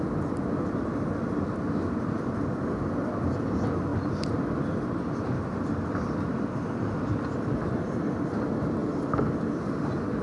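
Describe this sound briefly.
Running noise of an R160 subway car heard from inside at speed.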